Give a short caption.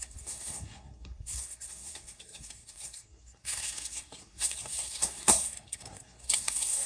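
Kitchen handling sounds: a knife slicing a red onion, onion rings set down on a foil-lined baking tray and the foil crinkling, with scattered sharp taps and knocks.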